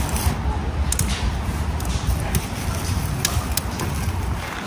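Campfire of resinous kindling just catching: a few sharp crackles and pops, over a steady low rumble.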